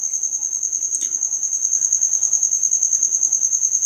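A cricket chirping in the background: a steady, high trill, evenly pulsed about ten times a second. A faint click about a second in.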